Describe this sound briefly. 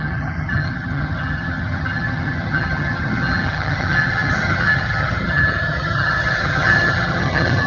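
Amtrak Empire Builder passenger train, led by GE Genesis diesel locomotives, approaching and drawing alongside. The locomotives' engines and the rolling wheels grow steadily louder.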